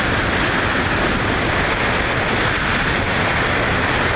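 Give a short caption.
Wind buffeting the microphone of a camera on a moving motorcycle, over the steady drone of a Suzuki V-Strom's V-twin engine.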